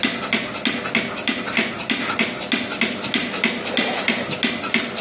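Milking machine pulsator clicking and hissing in a fast, even rhythm, several pulses a second, as the teat cups alternate between suction and rest.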